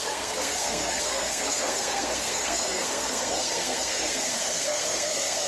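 A small scrap-processing line running: the 24 by 16 hammer mill, conveyor belts and cross-belt magnet make a steady, even machinery noise with no distinct impacts standing out.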